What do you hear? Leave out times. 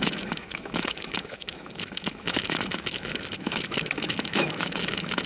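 A mountain bike being ridden fast over a rough dirt singletrack: a continuous, dense clatter and rattle of the bike over bumps, with tyre noise on dirt.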